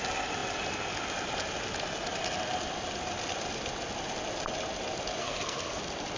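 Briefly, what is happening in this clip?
Underwater ambience picked up by a submerged camera: a steady faint crackling hiss.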